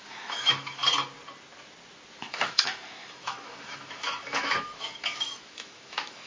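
Small metal soldering tools being handled, clicking and clinking lightly in a few short clusters.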